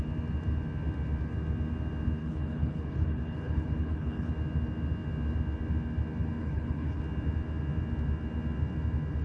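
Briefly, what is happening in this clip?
Airbus A320 turbofan engines at climb thrust heard from inside the cabin by the wing: a steady low rumble under a buzzsaw drone, many steady tones stacked together, from the engine fan blade tips running faster than sound.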